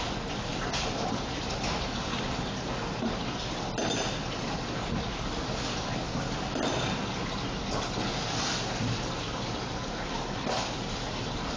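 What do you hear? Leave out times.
Steady rushing background noise of a working kitchen, broken by a few sharp clatters of kitchen utensils on hard surfaces.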